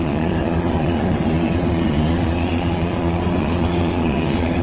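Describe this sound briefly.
Jet aircraft engine noise on an airfield apron.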